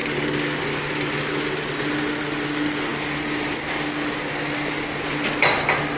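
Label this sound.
bundling machine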